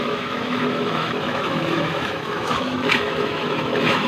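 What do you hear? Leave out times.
Plywood being sawn.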